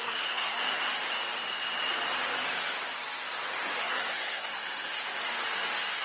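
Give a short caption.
Glass-bottle bottling and packing line running: a steady, dense mechanical clatter of conveyors and packing machinery.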